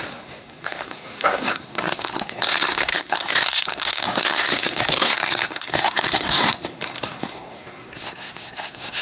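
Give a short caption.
Plastic and foil wrapping on a blaster box of trading cards being torn open and crinkled by hand.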